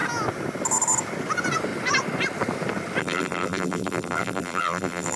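A vehicle horn sounds two short beeps, one about a second in and one near the end, over the steady noise of the moving vehicle.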